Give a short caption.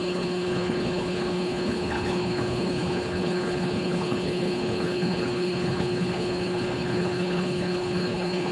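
Metal lathe running steadily.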